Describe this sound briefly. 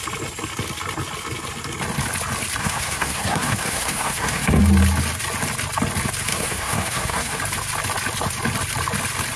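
Water trickling and pouring steadily.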